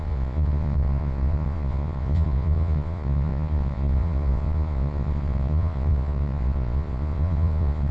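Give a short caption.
Steady low rumble of a Greyhound intercity coach at highway speed, heard from inside the passenger cabin: engine drone mixed with tyre and road noise.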